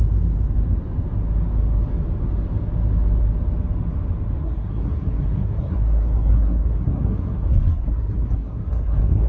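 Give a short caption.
Steady low road and engine rumble heard from inside the cabin of a car travelling at road speed.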